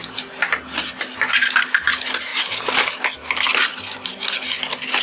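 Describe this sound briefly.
Webcam packaging being handled and pulled apart by hand to free the camera: irregular rustles and clicks.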